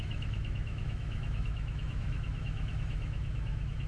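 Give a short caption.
Diesel truck engine idling close by, a steady low rumble with a thin high hum above it.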